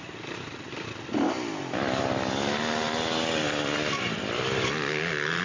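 Dirt bike engines on an off-road race course: a short louder burst about a second in, then a single dirt bike's engine revving, its pitch rising and falling with the throttle as it rides past.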